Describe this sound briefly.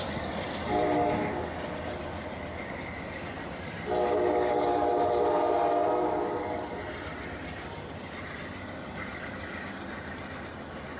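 Departing passenger train's horn sounding long, long, short, long, the standard signal for a grade crossing, over the rumble and clatter of the cars rolling past. The rumble fades after the last blast.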